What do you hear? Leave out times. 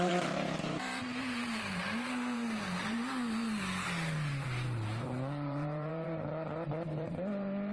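Rally car engines running hard on a gravel stage, revving up and dropping back through gear changes as the cars pass, across several edited shots.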